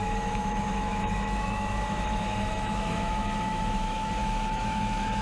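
Gas-turbine engine of the MADMAX turbine motorcycle whining at full throttle, its pitch rising slowly as the bike accelerates, over a low rumble of wind and road.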